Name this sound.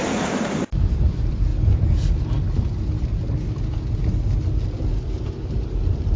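car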